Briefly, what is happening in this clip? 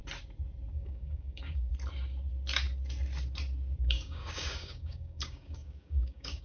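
Close-up eating sounds: wet chewing, smacks and mouth clicks as a mouthful of fufu with egusi soup is chewed.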